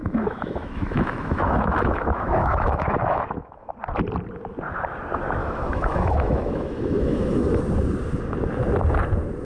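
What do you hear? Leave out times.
Colorado River whitewater rushing and splashing around a packraft, loud and steady.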